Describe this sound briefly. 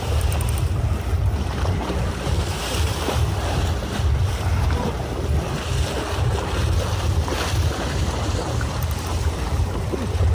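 Wind buffeting the microphone on a boat at sea, a loud uneven low rumble over the wash of waves and boat noise.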